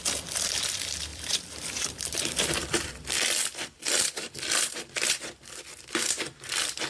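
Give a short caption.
Hand-played slime. First there are faint sticky clicks and small pops from a glossy slime. After a brief dropout comes the crackly tearing of a fluffy cloud slime being stretched.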